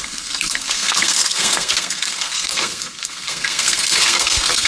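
Oak leaves and twigs rustling, with dense irregular crackles and taps as the leafy branches are moved.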